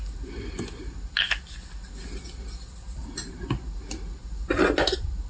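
A few faint, sparse clicks and taps from a small paint bottle and its cap being handled while silver paint is squeezed onto a palette. The sharpest click comes about a second in, and a short cluster of clicks comes near the end.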